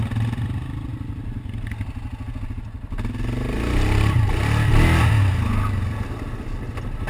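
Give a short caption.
ATV engine running while the quad rides a rough dirt trail, its loudness swelling and dropping with the throttle.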